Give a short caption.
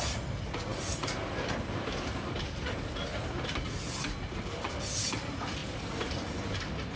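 Container flat wagons of a freight train rolling slowly past, a steady low rumble with wheels clicking over rail joints.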